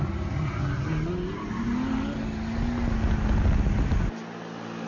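Diesel pickup truck revving hard while rolling coal, its engine pitch climbing over the first two seconds and then holding over a heavy low rumble. About four seconds in the sound cuts off abruptly to a quieter, steady engine drone.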